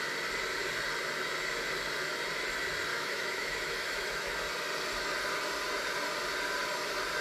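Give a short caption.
Electric hand mixer running steadily at an even speed, its beaters working a flour mixture in a stainless steel bowl.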